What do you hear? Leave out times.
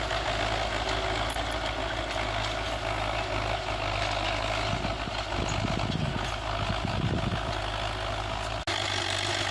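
Belarus tractor's diesel engine running steadily under load as it pulls a disc harrow over ploughed ground.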